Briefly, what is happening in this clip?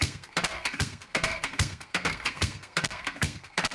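Barco BR-5 gas rammer's two-stroke free-piston engine running, a fast, uneven string of sharp pops.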